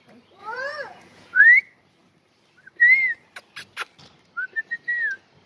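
Indian ringneck parakeet whistling: a rising swoop, then a loud upward-sliding whistle, then several short arched whistle notes, with a few sharp clicks about midway.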